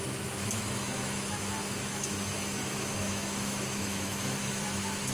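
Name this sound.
truck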